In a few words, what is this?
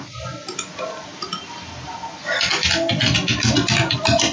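keyboard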